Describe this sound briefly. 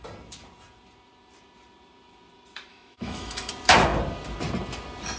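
Metal knocks and clanks in a sheet-metal shop.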